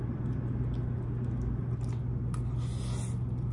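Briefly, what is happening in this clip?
Noodles being eaten from a paper cup with a fork: quiet slurping and chewing with a few small clicks, over a steady low hum.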